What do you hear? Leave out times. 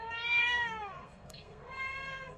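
Young male domestic cat meowing in drawn-out calls.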